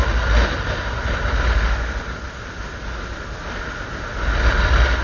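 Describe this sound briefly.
Wind rushing over the microphone of a paraglider's body-mounted camera in flight.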